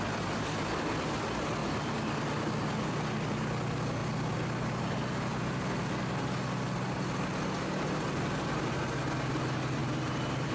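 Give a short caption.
Sinotruk HOWO dump truck's diesel engine running steadily at raised revs, driving the hydraulic pump as the ram lifts the loaded tipper bed.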